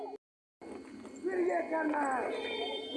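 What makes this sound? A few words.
children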